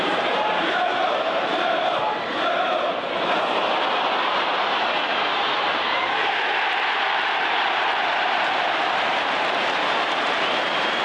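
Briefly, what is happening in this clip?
Large football crowd chanting and singing, a steady dense wash of many voices.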